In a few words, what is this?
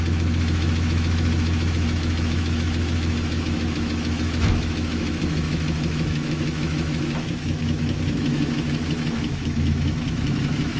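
car engine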